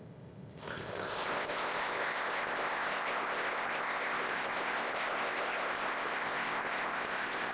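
Audience applauding: the clapping starts about a second in, builds quickly and then holds steady.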